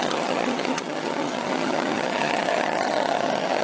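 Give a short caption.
Cider-pressing machinery running steadily, a loud continuous mechanical noise.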